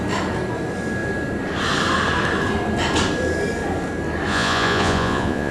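Several soft, breathy puffs of air blown out through the mouth, the longest about one and a half seconds in and another near the end, with a faint steady high whine behind them. This is the blowing and airflow practice of a cleft palate speech exercise.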